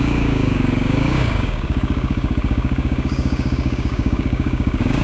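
Off-road motorcycle engine idling, settling into an even, rapid firing beat about a second in.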